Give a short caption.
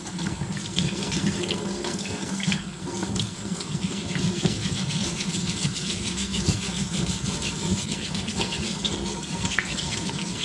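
Kitchen tap running into a stainless steel sink while a plastic scrubbing brush scrubs boiled snapper jaw bones under the stream.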